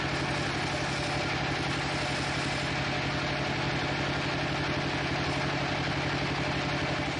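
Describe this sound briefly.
Band sawmill running, its blade sawing lengthwise through a teak log, a steady mechanical drone with the whine of the blade.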